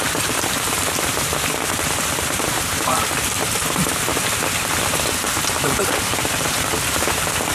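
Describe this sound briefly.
Steady pattering like rain falling on leaves.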